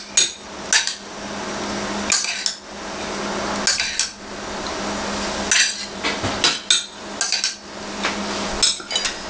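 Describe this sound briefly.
Metal serving tongs and a spoon clacking and scraping against a metal baking tray, a pot and ceramic plates as food is dished up.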